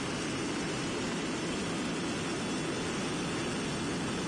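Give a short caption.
Honda VFR V4 motorcycle engine accelerating under a helmet microphone.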